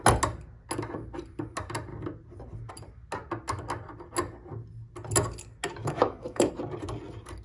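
Crescent wrench and vise grips clicking and clinking on the bolt and nut at the bottom of a piano pedal rod as it is loosened: a string of irregular metal taps and knocks, busiest and loudest about five to seven seconds in.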